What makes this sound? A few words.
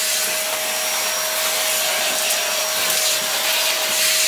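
vacuum cleaner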